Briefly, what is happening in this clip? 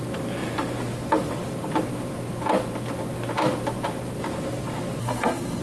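Screwdriver turning a small screw out of the access point's housing: about ten light, irregular clicks and ticks of the bit and screw as the handle is spun by the fingers.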